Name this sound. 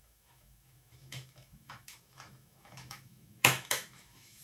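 tablet prying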